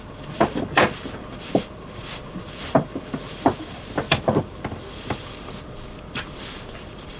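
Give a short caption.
Scattered soft taps and rustles from handling and movement.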